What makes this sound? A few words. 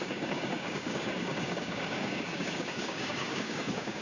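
freight train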